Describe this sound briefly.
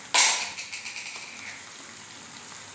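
Masala macaroni sizzling in an aluminium kadai: a steady frying hiss.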